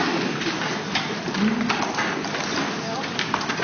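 Lecture-hall room noise: a low murmur of indistinct voices with scattered sharp clicks and knocks, the loudest right at the start.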